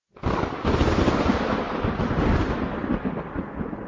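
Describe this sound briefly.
Thunder.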